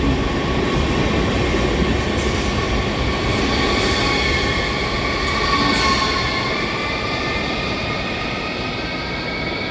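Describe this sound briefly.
ODEG Siemens Desiro HC double-deck electric multiple unit moving past close by, its electric traction drive whining in several steady tones over a continuous rumble of wheels on rail.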